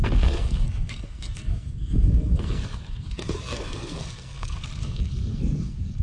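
Wind rumbling on the microphone, with water splashing and scattered small knocks.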